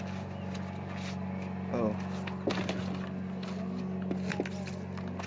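Steady low hum inside a bus, with a few sharp clicks and rustles from handling a folder of papers.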